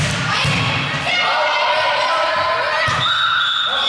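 Volleyball rally: a sharp smack of the ball being hit at the net right at the start, then dull thuds of the ball and feet on the gym floor, under continual shouts and calls of the players.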